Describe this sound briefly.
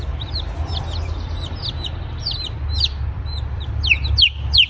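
Baby chicks peeping: short, high, falling peeps, often in quick runs of three to five, over a faint low hum.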